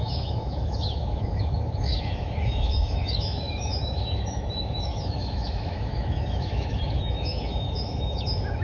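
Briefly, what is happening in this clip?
Many small birds chirping and singing.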